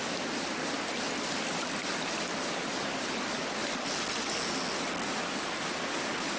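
Steady rushing of fast river water, an even hiss with no distinct events.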